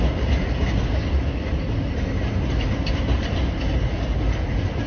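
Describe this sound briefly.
Double-stacked container wagons of a freight train rolling steadily across a bridge: a continuous low rumble with wheel clatter.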